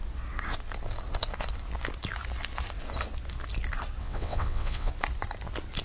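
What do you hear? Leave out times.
Close-miked eating of a durian mille-crêpe cake: soft wet chewing with many small mouth clicks and smacks, and a fork working through the cream layers.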